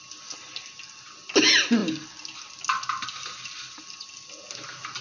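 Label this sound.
cough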